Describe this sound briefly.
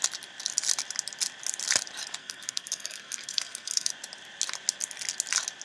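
Foil trading-card packet crinkled and torn open by hand: a dense, irregular run of crackles and crinkles as the wrapper is worked and pulled apart.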